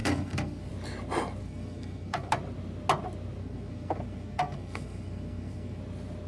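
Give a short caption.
Wire cutters snipping excess component leads on the solder side of a circuit board: a series of sharp snips at irregular intervals, over a steady low hum.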